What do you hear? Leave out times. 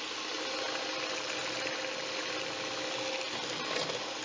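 Electric hand mixer running steadily, its wire beaters whipping batter in a stainless steel bowl.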